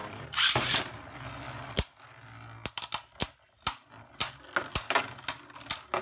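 Beyblade Burst spinning tops battling in a plastic stadium. A second top is launched in with a rasping burst about half a second in. From about two and a half seconds in, the two spinning tops clash in a run of sharp clacks, several a second.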